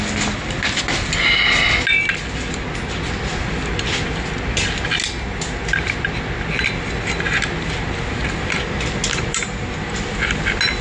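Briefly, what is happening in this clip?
Scattered metal clinks and clicks from a homemade clutch holding tool, C-clamp locking pliers with welded steel C-channel jaws, as it is handled and fitted against a dirt bike's clutch basket.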